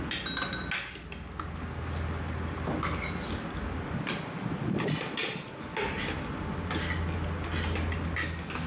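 Knives, forks and spoons clinking and scraping on ceramic plates as grilled chicken is cut up, in irregular short clinks, over a steady low hum.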